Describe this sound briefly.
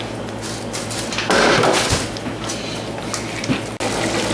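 A few clunks and scrapes of kitchen cookware being handled.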